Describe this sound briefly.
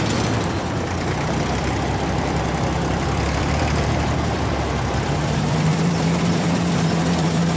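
Fordson Super Dexta's three-cylinder diesel engine running steadily under load while driving a side-mounted JF MS5 combine harvesting wheat.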